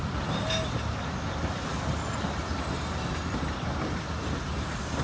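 East Broad Top narrow-gauge train rolling slowly on the rails, a steady low rumble. There are two short squeaks within the first second.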